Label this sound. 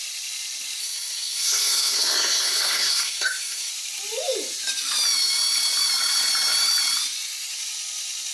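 toy motor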